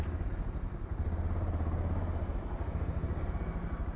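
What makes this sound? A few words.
motorcycle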